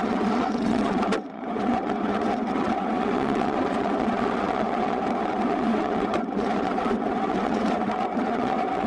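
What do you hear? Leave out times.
John Deere 770 compact tractor's three-cylinder diesel engine running steadily while the tractor plows snow.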